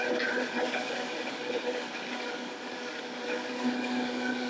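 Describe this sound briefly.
Countertop blender running, puréeing raw cashews with water and starch into a smooth gravy base.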